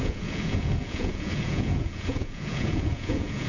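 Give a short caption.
Carrier Weathermaker gas furnace burners just lit, burning with a loud, low rumble that surges and falls irregularly.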